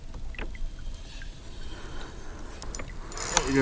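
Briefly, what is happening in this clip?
A hooked smallmouth bass being reeled in on a spinning reel from a fishing kayak and brought to the boat: reel cranking, water and hull noise, and handling clicks in several separate bursts.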